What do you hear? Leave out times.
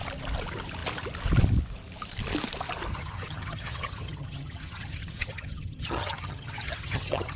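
Water sloshing and trickling as a woven bamboo basket is scooped through shallow water and lifted, water running out through the weave, over a steady low rumble.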